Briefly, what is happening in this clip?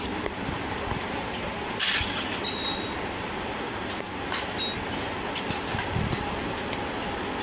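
A small metal bell on a budgerigar cage toy tinkling in short, light rings again and again as the birds move on the perches and swing, with a few brief, louder rustling bursts.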